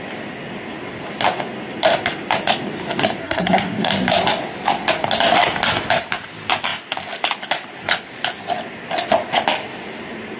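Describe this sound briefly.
Heavy draft horses' hooves clattering and scraping on cobblestones as they shift their weight.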